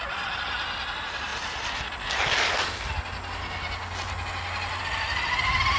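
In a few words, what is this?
RC car motor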